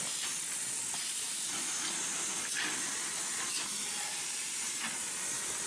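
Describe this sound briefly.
Automatic parallel paper tube making machine running: a steady hiss of machine noise with faint, irregular clicks.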